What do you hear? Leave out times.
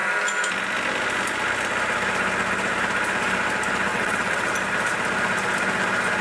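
A small milling machine drives a home-made face mill with SEHT carbide inserts through cold-rolled steel plate at a 0.5 mm depth of cut.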